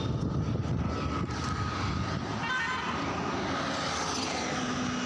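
Steady wind rumble on a phone's microphone while riding a bicycle along a road, mixed with road traffic noise.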